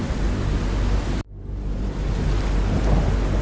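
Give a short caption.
Rain mixed with a deep, steady aircraft rumble.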